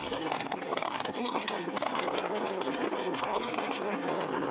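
Hoofbeats of a horse galloping on concrete, a fast run of hard hoof strikes on the road surface.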